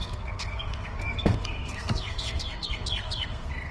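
Small birds chirping, with a quick run of falling notes in the middle, over a steady low background rumble. Two dull knocks, about a second and a half and two seconds in.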